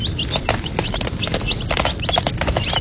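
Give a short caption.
A group of baby chicks peeping continuously in short high chirps, with many small sharp taps mixed in.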